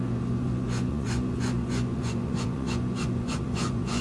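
Felt-tip marker drawing on brown pattern paper, a faint run of short scratchy strokes about three or four a second as a curve is freehanded.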